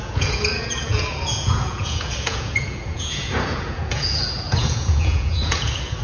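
Badminton rallies on a wooden sports-hall floor: sharp racket strikes on the shuttlecock, shoes squeaking, and feet thudding as players move.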